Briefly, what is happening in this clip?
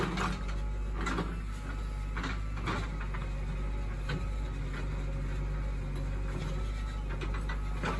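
JCB backhoe loader's diesel engine running steadily under digging load.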